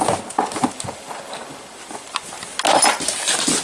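Kittens' paws and claws scrabbling and pattering on a laminate floor during rough play, with irregular light clicks and knocks; the loudest knocks come about three seconds in.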